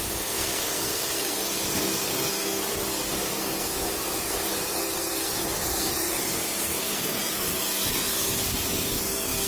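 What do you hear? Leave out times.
Kärcher electric pressure washer running: a steady hiss of the water jet from the spray lance over the steady hum of the pump motor, as the jet is played over tiles and a metal surface.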